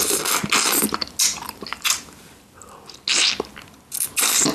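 Close-miked eating of a shell-on jumbo Cajun prawn: a series of short, wet crunching bites and chews with quiet gaps between them.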